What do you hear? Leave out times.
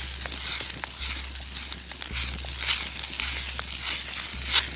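Eggs and rice noodles sizzling in a steel frying pan over a campfire, with scattered sharp pops and crackles.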